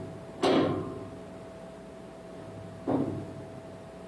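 A single sharp bang with a short echo about half a second in, then a softer knock near three seconds, over a steady faint hum.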